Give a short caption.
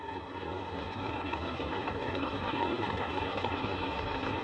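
Recorded Class 50 diesel engine sound (English Electric 16-cylinder) played by a DCC sound decoder through a small EM2 speaker in a Hornby OO-gauge model. The engine drones steadily at idle.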